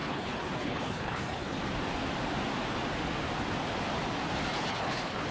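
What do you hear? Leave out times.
Whitewater rapids of the Niagara River rushing, a steady loud wash of water noise.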